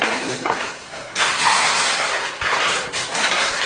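Backgammon checkers and dice clicking against the board in a few short, sharp knocks over a steady room hubbub.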